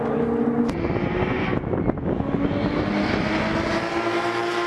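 Nissan Skyline GT-R cars passing at full throttle. A steady high engine note breaks off abruptly about half a second in. After a rushing noise, another engine climbs steadily in pitch as it accelerates.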